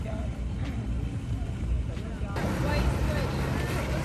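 Low outdoor rumble with faint voices in the distance. A little over halfway through it cuts abruptly to the steady splashing of a fountain jet falling into its pool, with voices still faintly behind it.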